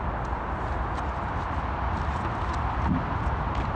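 Footsteps on asphalt, faint and regular, over a steady outdoor background hiss, with one brief low sound about three seconds in.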